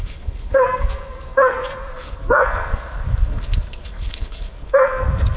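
A dog barking: five short, high-pitched barks, three about a second apart, then two more after a pause near the end.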